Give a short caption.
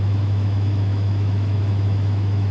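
Ventilation fan running: a steady, loud low hum with an even hiss over it that does not change.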